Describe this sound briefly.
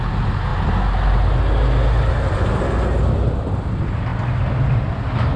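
On-board sound of a motorcycle riding among traffic.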